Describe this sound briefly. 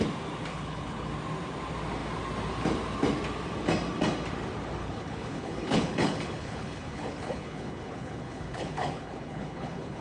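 JR Kyushu 819 series DENCHA battery-electric train pulling out. A steady hum while it stands.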